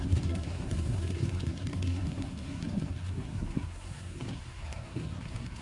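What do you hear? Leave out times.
Car cabin noise while driving on a wet road in rain: a steady low rumble of engine and tyres, with faint light ticks of rain.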